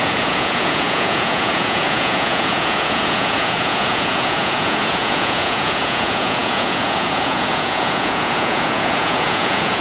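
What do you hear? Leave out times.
Ocean surf breaking over rocks and washing up a sandy beach: a steady, unbroken rush of water.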